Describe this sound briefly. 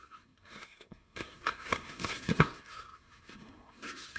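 Thick pearlescent card paper handled and bent along its scored fold lines: faint rustling and creasing in several short bursts.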